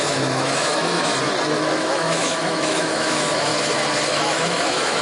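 Power carving tools running steadily on wooden sculptures, a constant noise with no breaks.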